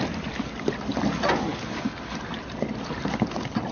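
Irregular splashing and knocking in the water as a cast net holding fish is hauled in, with wind noise on the microphone.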